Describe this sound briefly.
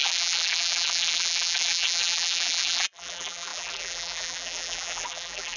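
Chicken and potato slices sizzling and frying in a camp frying pan over a wood fire.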